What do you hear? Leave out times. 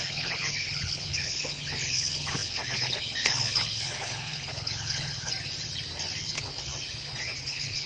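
Chickens clucking over a steady outdoor background hiss.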